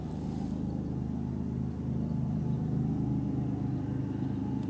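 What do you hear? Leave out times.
A steady, low engine drone that grows gradually louder.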